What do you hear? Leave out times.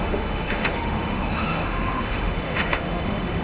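Ride noise of a slow vehicle on a rough street: a steady low rumble with a few sharp rattling knocks.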